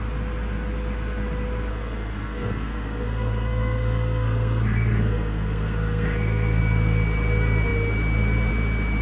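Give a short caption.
Stratasys Objet260 Connex3 PolyJet 3D printer running: a steady hum of its fans and motors.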